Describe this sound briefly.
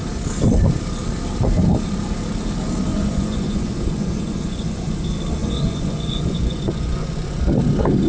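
Motor vehicle engine running steadily with a low hum.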